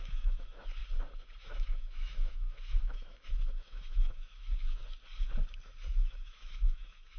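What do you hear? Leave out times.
A voice.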